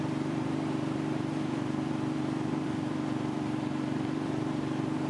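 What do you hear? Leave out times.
A MasterCraft X-series tow boat's inboard engine pulls hard from low speed.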